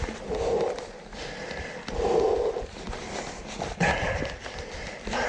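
A mountain-bike rider breathing hard while climbing a rooty singletrack, one heavy exhalation about every second and a half, over the rumble of the bike. A sharp knock about three and a half seconds in.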